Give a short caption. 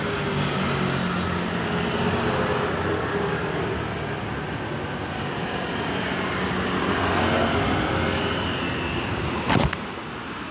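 Steady road traffic noise.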